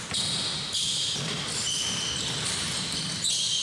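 Basketball game noise in an indoor arena: the ball bouncing on the court and players moving, with a steady din from the hall.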